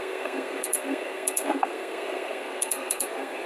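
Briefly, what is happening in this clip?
Computer mouse clicking at irregular intervals, many of the clicks coming in quick pairs, over a faint steady hiss.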